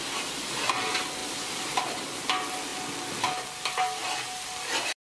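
Oil sizzling in a metal handi as a metal spoon stirs green chilli paste into the frying ginger-garlic masala. The spoon scrapes and knocks against the pot about once a second, some strikes leaving a brief metallic ring. The sound cuts off to dead silence about four and a half seconds in.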